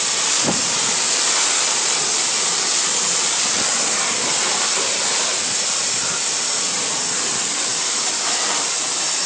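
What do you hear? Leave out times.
Pressure washer spraying, a steady, loud hissing jet of water blasting the grime off a car's vinyl seats, floor and door jambs.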